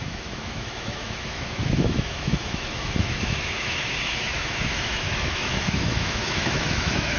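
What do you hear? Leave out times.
GWR 4575 class 2-6-2T steam tank locomotive 5541 and its train of freight hopper wagons rolling across a level crossing, a steady loud rolling noise.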